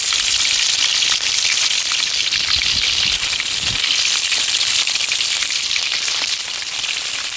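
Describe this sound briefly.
Chilli and spice paste sizzling as it fries in hot oil in an aluminium wok. The sizzle starts suddenly as the paste drops into the oil, and a metal spoon stirs it.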